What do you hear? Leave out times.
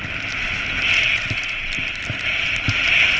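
Snow hissing steadily under a downhill run through deep fresh powder, with wind rushing over the camera and frequent low thuds from bumps in the snow.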